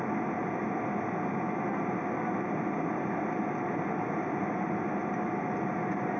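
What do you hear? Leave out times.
Steady cabin noise inside a Boeing 777-200 taxiing: the jet engines running at low power with an even hum and a constant whine, mixed with the hiss of the cabin air conditioning.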